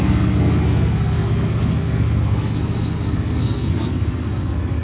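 A steady low rumble with a droning hum.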